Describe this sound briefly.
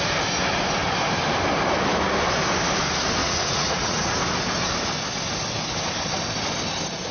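Intermodal freight train with wagons carrying road semi-trailers rolling past, a steady loud rumble of wheels on rails.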